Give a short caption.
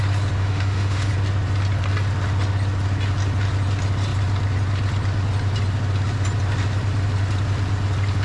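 International 1256 tractor's turbocharged six-cylinder diesel engine running steadily under load as it pulls a disc harrow, with the disc gangs rattling and clattering through dry soil.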